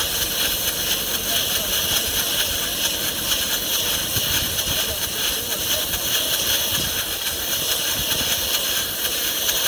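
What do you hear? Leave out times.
Tractor engine running steadily as it drives a trailed round-bale wrapper turning a grass silage bale in stretch film.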